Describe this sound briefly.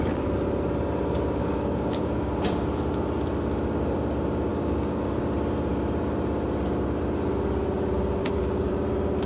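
Multi-lane liquid sachet packing machine running: a steady mechanical hum with several constant tones and scattered short clicks.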